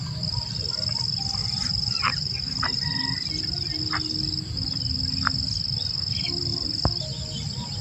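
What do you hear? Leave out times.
Insects in the rice paddies trilling in one steady high-pitched drone, with a low rumble underneath and a few short faint chirps.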